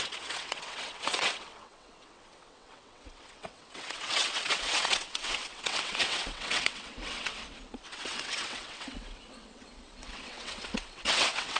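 Footsteps crunching and rustling through ivy, twigs and dry leaf litter, in several irregular bursts with quieter gaps between.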